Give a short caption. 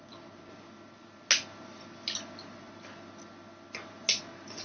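About a dozen scattered sharp taps and clicks over a steady room hum, as a person signs: hands striking hands and body, and lips and tongue smacking as words are mouthed without voice.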